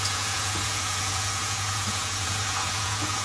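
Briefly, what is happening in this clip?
Skinned chicken pieces frying in hot fat in a pan, a steady sizzle, with a few sharp clicks scattered through.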